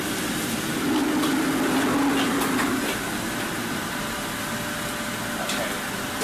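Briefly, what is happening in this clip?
Steady loud roar of a commercial kitchen's gas wok range and extraction, with a few sharp metal clanks scattered through it.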